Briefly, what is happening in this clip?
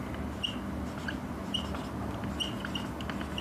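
Dry-erase marker squeaking on a whiteboard in a string of short, high chirps with light taps of the tip as words are written, over a faint steady hum.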